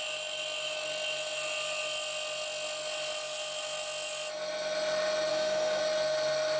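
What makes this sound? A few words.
bench grinder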